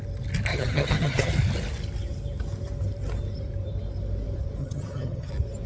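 Water splashing for about a second, starting about half a second in, as a hooked fish is brought to the surface beside a kayak, over a steady low rumble.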